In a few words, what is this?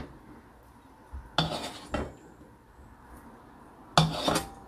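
spoon scraping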